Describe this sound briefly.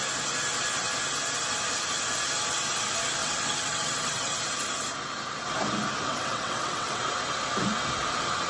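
Band sawmill cutting a coconut-wood beam: a steady mechanical running noise with a hiss from the blade in the wood. The hiss brightens and drops back a few times, with a few faint knocks.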